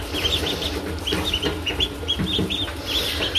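A brood of day-old blue Indian Runner ducklings peeping: many short, high peeps overlapping, several a second.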